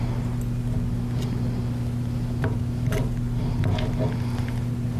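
A few light clicks and taps of a screwdriver tip against a hard plastic trimmer handle housing as wires are pressed into place, the strongest about three and a half seconds in, over a steady low hum.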